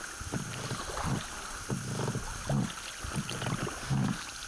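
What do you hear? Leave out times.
Oars rowing an inflatable boat through a weedy channel.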